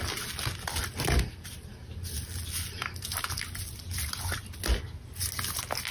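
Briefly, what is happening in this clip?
Soapy sponge being squeezed and squished by hand.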